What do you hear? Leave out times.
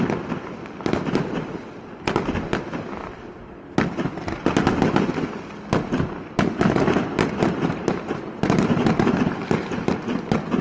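Aerial fireworks going off: a dense, irregular run of bangs and crackles from bursting shells, one after another without a break.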